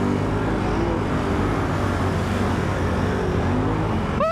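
ATV engine running under throttle while riding a dirt trail, its note drifting up and down. A voice starts right at the end.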